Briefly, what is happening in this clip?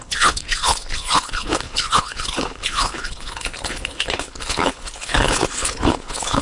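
Ice cubes being bitten and chewed, a continuous run of sharp cracks and crunches between the teeth.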